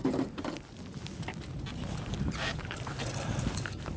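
Wind on the microphone and water moving around a small boat, a steady rumbling hiss, while an angler plays a hooked fish close to the boat.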